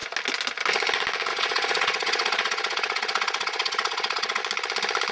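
Homemade airsoft minigun built around an electric M4 airsoft gun, firing on full auto: a rapid, continuous mechanical rattle from its battery-driven gearbox.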